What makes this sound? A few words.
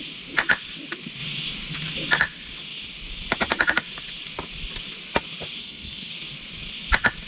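wood knocking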